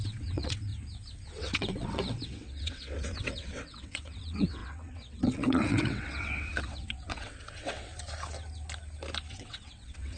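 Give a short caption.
Chickens clucking in the background, with many short high chirps and scattered clicks over a low steady rumble.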